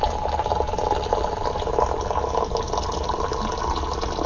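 Coffee pouring from a French press into a ceramic mug: a steady stream splashing into the mug, starting a moment in.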